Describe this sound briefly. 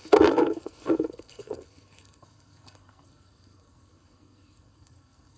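Plastic bag of baby carrots crinkling as it is handled and emptied.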